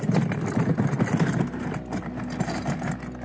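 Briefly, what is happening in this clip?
Loaded folding wagon cart pulled along a dirt-and-gravel trail, its wheels rattling and crunching over the ground.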